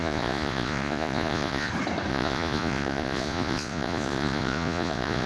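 Steady noise of steel wheels on rails as the cars of a coal train roll past, close by.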